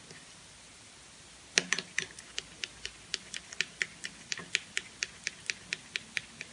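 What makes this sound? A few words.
spoon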